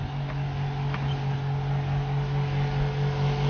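Spectra watermaker's electric feed pumps running with a steady low hum, the system still unpressurized with the pressure relief valve open.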